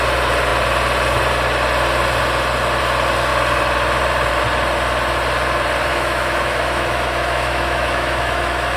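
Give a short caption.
MS65 tractor's diesel engine running steadily under load while it drives a rotary tiller through the soil.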